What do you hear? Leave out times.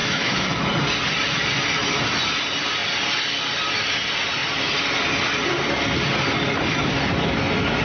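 Container wagons of a freight train rolling past on steel wheels, a steady heavy rail noise.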